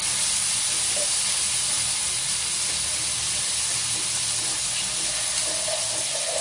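Kitchen tap running water into a plastic jug, with a note that rises near the end as the jug fills.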